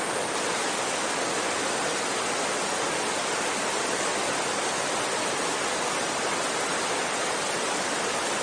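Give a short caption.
Water pouring from a large outlet pipe and splashing down onto rocks into a shallow stream pool.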